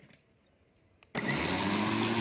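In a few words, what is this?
electric winch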